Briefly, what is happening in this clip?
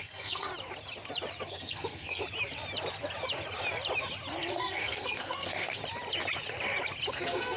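A flock of caged Japanese quail calling.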